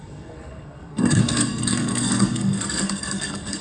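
Kitchen sink garbage disposal switched on about a second in: a sudden loud start, then a steady low motor hum with a harsh rattling noise over it.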